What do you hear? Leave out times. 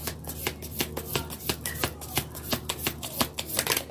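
A deck of cards being shuffled by hand: rapid runs of soft card flicks.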